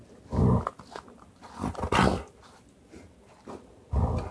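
Alaskan Malamute making three short, low vocalizations while its shedding undercoat is worked out by hand.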